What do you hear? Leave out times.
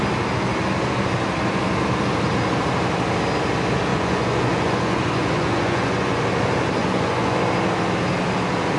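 Ship's diesel generator set running at a steady constant speed: a loud, unchanging engine-room drone with a steady hum in it.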